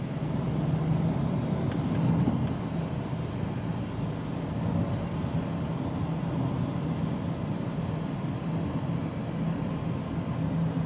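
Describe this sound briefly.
Car in motion at low speed, heard from inside the cabin: a steady low rumble of engine and tyres on asphalt, swelling briefly a couple of times.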